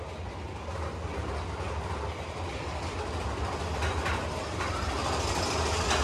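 Big Thunder Mountain Railroad mine-train roller coaster running on its track, heard from aboard the car: a steady rumble of the wheels that grows louder toward the end, with a few sharp clacks about two-thirds of the way through.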